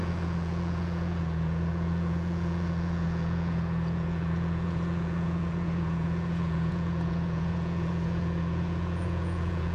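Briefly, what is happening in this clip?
Komatsu D61PX crawler dozer's 116 kW diesel engine running steadily as it pushes topsoil.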